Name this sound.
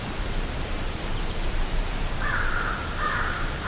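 bird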